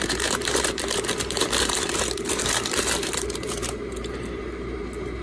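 Clear plastic packaging bag crinkling as hands open it and handle it, stopping about three and a half seconds in.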